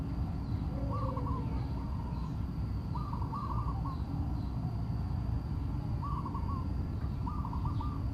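A bird calling repeatedly: short phrases of several quick notes, about every one to three seconds, over a steady low background noise.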